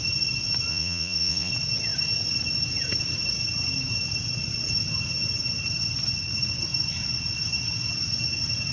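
A steady high-pitched whine, two pure tones held without change, over a low rumble, with two faint short chirps about one and a half and two and a half seconds in.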